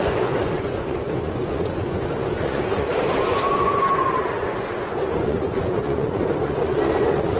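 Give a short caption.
Steady rush of wind on the microphone from fast airflow over a Moyes Litesport hang glider in a high-speed glide.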